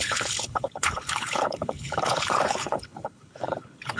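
Water splashing and trickling as a long-handled scoop net is dipped and swept through the shallow water of a net fish pen, in irregular splashes over the first three seconds, quieter near the end.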